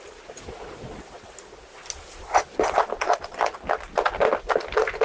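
Close-miked eating sounds: after a quieter stretch, a rapid run of wet mouth clicks and smacks of chewing begins about two and a half seconds in.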